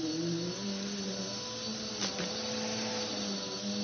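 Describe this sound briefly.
Upright vacuum cleaner running as it is pushed back and forth over a rug.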